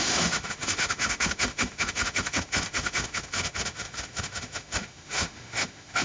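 Young Maine coon kittens scrabbling about on a terry towel: a fast, irregular run of small, faint scratches and rustles from their claws and paws.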